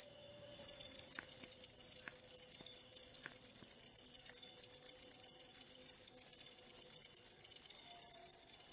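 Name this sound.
cricket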